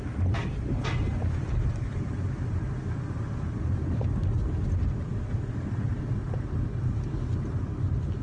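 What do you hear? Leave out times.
Steady low rumble of a car in motion: road and engine noise.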